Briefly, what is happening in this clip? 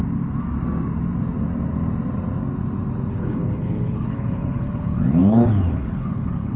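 Motorcycle engine and passing traffic heard through a rider's helmet camera.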